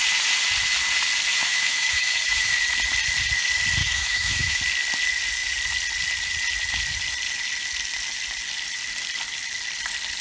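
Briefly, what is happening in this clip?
Fish frying in oil in a pan over a wood fire: a steady sizzle, with a thin steady high tone alongside.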